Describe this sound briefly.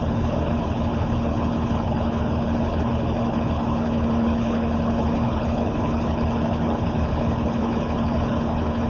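Interior sound of a 2008 NABI 45C transit bus with a Cummins Westport ISL G natural-gas engine and Allison B400R transmission: a steady low engine note.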